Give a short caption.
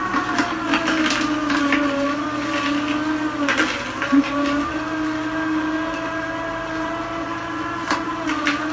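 Vertical slow (masticating) juicer running, its motor hum wavering in pitch as it presses carrot pieces, with scattered cracks and crunches as carrots are fed in and crushed.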